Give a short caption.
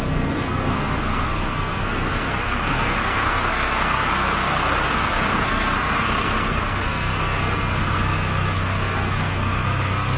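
Truck engine running steadily, the truck that carries a hydraulic crane, its engine note shifting a few times.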